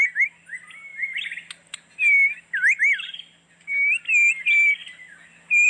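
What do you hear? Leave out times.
Several birds singing and calling without a break: a busy mix of short whistled phrases and fast rattling trills, with a faint steady low hum underneath.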